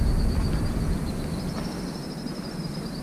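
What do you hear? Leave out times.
A steady, high-pitched insect trill that wavers slightly in pitch, over a low rumble.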